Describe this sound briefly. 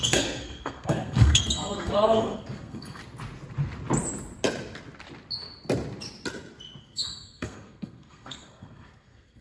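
Pickleball rally: paddles striking a hard plastic pickleball in quick, irregular exchanges, with the ball bouncing on a hardwood gym floor. The hits echo in the large gym.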